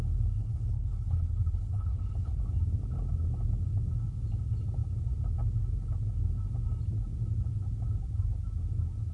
Contact mics attached to a ¾ inch (2 cm) in diameter metal cable of a cable railing fence on bluff overlooking Missouri River and Labadie Energy Center off of the Powerline Trail in Klondike Park. Low sounds. Best with headphones.